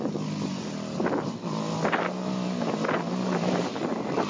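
ATV engine running under throttle as the quad churns through a muddy puddle, its pitch mostly steady with a few brief revs.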